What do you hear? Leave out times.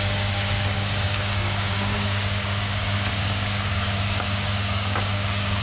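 Steady low electric hum, as from a kitchen fan motor, with an even hiss over it while a gas burner heats an empty cast-iron sizzling plate; no sizzling.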